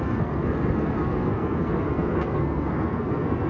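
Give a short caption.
Steady rumble of a jet airliner's cabin noise in flight, engines and airflow.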